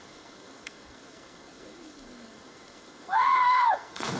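River water running steadily, then a child's loud yell, rising and falling, during a jump off a rock, and a splash as the child hits the water near the end.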